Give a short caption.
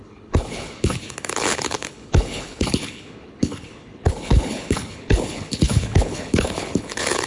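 Aerial fireworks bursting overhead.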